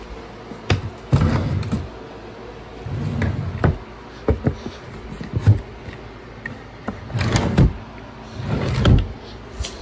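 A series of irregular knocks and thumps with rustling in between, the loudest thump about eight and a half seconds in.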